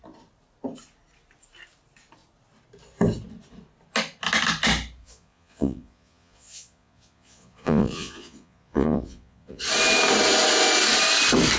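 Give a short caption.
Light scattered knocks and taps of wood handling.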